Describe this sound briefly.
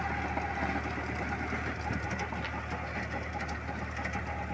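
Farm tractor's diesel engine running steadily under load as it pulls a disc furrowing implement through the soil.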